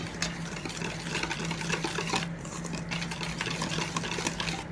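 Wire whisk beating flour into chocolate cake batter in a stainless steel bowl: fast, continuous scraping and clicking of the wires against the metal.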